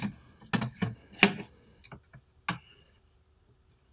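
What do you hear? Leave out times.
Wooden clicks and knocks as a rigid heddle loom's heddle and a wooden pickup stick are shifted against the warp and loom frame.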